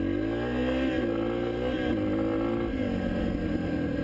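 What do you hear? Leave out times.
Yamaha TTR230 dirt bike's four-stroke single engine heard from onboard, revving up through the gears as it pulls away.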